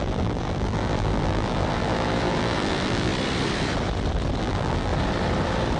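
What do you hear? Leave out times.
Ducati ST4S V-twin engine running under way, heard through loud wind buffeting on the microphone.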